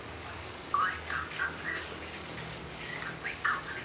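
Short bird calls in the background: a few chirps about a second in and again near three seconds, over a steady faint hiss.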